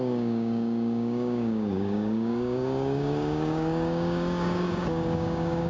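Motorcycle engine, a Honda CBR RR sport bike's inline-four, pulling away from a standstill: the revs rise sharply at the start, hold, drop at a gear change about one and a half seconds in, then climb steadily and level off.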